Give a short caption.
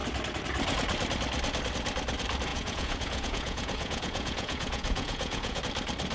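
Portable concrete mixer running, a fast, even pulsing from its drive that carries on without a break while cement is tipped into the drum.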